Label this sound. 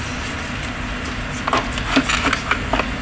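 paintbrush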